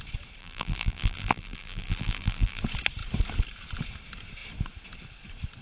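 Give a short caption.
Specialized Demo 7 downhill mountain bike descending a rough dirt trail at speed, heard from a handlebar-mounted camera: a constant rattle and clatter from the bike with many sharp knocks from impacts over a low rumble of tyres and wind.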